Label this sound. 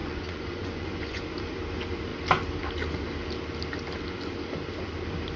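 room tone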